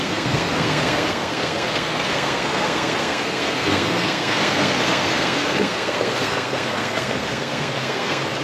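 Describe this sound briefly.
Steady rush and splash of river water churned up by 4x4 trucks wading bumper-deep through a shallow jungle river.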